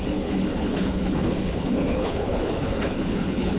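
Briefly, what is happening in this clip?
Diesel multiple unit running along the line, heard from inside the driver's cab: a steady engine drone mixed with wheel-on-rail noise, with a few sharp clicks.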